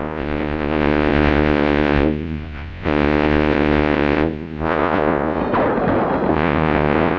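Rapid machine-gun fire in long bursts on an old wartime film soundtrack, breaking off briefly about two seconds in and again about four seconds in before firing resumes.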